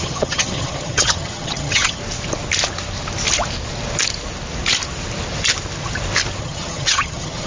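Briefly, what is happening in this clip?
Water dripping.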